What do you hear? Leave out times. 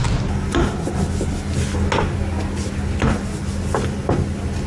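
A rolling pin working lahmacun dough on a floured counter, giving about eight sharp knocks at irregular spacing, a couple of them in quick pairs, over a steady low hum.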